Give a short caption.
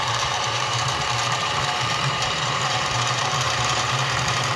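Harbor Freight 44991 mini milling machine's spindle motor and gear head running, with a 1/8-inch end mill plunging into aluminum.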